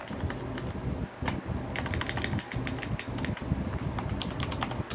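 Computer keyboard typing: a few scattered keystroke clicks, then a quick run of keystrokes about two seconds in that lasts a second and a half, as a file name is typed.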